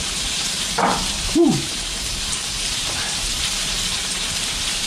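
Flap steak sizzling steadily on a hot Blackstone flat-top griddle. About a second in comes a short knock, then a brief pitched sound that is the loudest moment.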